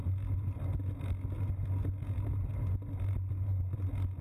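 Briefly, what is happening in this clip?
Constant low rumble with many small knocks and rattles: road and wind noise of a bicycle rolling over pavement and bricks, carried up the seat post into a mounted GoPro action camera.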